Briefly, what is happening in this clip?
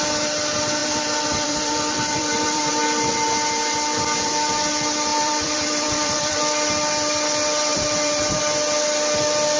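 EagleTec CNC wood router spindle running at high speed with a long end mill cutting through a 90 mm thick solid wood beam. It is a loud, steady high whine over the rasp of the cut.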